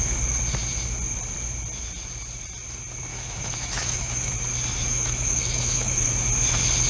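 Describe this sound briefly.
Crickets chirping.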